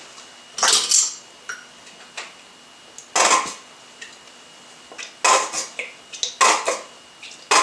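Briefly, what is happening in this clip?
Tomato ketchup being squeezed and shaken out of a plastic squeeze bottle into a glass bowl.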